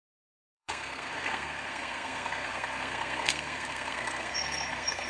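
A truck engine running steadily, starting abruptly about a second in and beginning to fade near the end.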